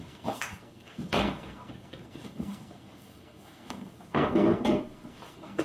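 Wooden cabinet door knocking and rattling against its frame as puppies push and paw at it: a few sharp knocks, the loudest about one and a half seconds in, and a busier cluster of knocks a little past four seconds.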